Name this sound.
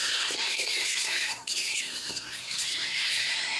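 cat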